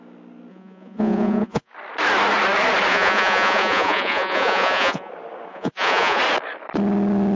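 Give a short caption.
Radio receiver audio of stations keying up on the channel: a steady hum with abrupt short bursts that cut on and off.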